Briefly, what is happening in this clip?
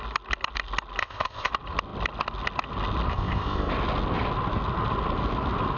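Wind noise on the camera microphone of a road bike being ridden along an asphalt path.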